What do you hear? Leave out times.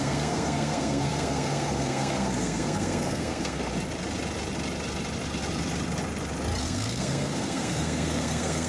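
Isuzu 93 diesel engine of a tracked rice-hauling tractor running under way.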